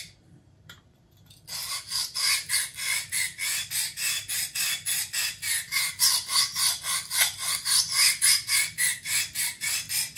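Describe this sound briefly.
Steel folding-knife blade of Sandvik 12C27 steel drawn rapidly back and forth across a hand-held two-sided Tyrolit sharpening stone.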